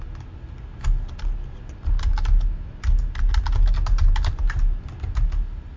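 Typing on a computer keyboard: a few separate keystrokes about a second in, then quick runs of keys from about two seconds on as commands are typed.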